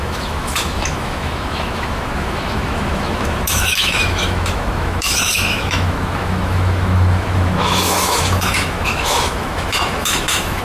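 Metal chopsticks and a spoon clinking and scraping against a ceramic bowl and a pot as food is served and eaten: scattered light clicks and a few short scrapes, over a low steady hum.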